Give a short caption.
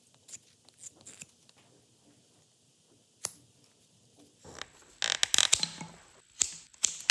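Carving knife shaving and paring a fresh tree branch.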